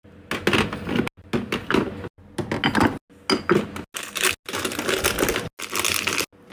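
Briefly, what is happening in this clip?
Packaging being handled and opened, crinkling and tearing in many short, irregular bursts.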